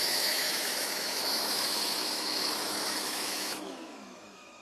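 Greenworks 2000 PSI electric pressure washer feeding an MJJC foam cannon: a steady spraying hiss that cuts off suddenly nearly four seconds in, followed by a falling whine as the motor winds down.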